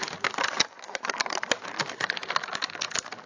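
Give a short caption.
Clear plastic blister tray crinkling and clicking as hands work an action figure loose inside it: a dense, irregular run of small cracks and crackles.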